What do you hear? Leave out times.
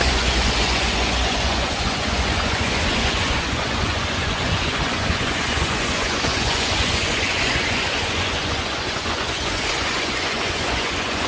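Heavy rain falling steadily, a continuous hiss with no breaks.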